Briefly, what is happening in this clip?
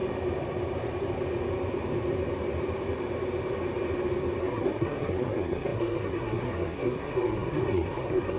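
Passenger train carriage running at speed, heard from inside the last car: a steady rumble of wheels on rail with a constant hum over it.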